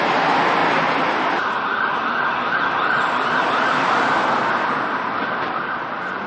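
Street traffic noise: cars passing on a town road, a steady wash of road noise that changes abruptly about one and a half seconds in and eases off slightly near the end.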